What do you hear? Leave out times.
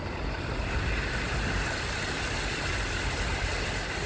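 Steady rumble of a car on the move, engine and tyre noise.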